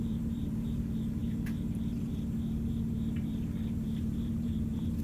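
A Siamese cat purring steadily, with a fainter cricket chirping evenly about three times a second.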